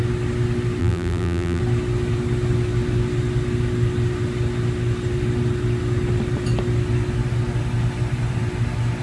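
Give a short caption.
Steady low mechanical hum of a machine running, unchanging throughout.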